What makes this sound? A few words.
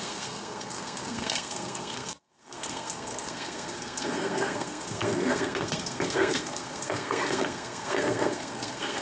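water tap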